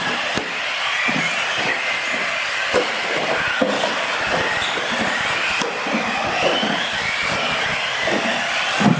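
Several radio-controlled UTVs racing on a concrete floor, their motors whining and rising and falling in pitch with the throttle, over tyre noise, with scattered knocks, the loudest about eight and a half seconds in.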